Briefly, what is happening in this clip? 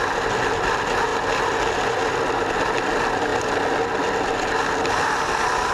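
Traxxas Velineon brushless motor and drivetrain of an RC drift car running under throttle, a steady whine whose pitch drifts a little, over the noise of its gears and tyres on rough asphalt, heard from a camera mounted on the car.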